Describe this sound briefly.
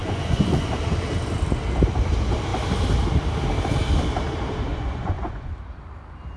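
Siemens Nexas electric suburban train pulling away from a platform: a high motor whine that rises as it accelerates, over wheel rumble that builds as the carriages pass.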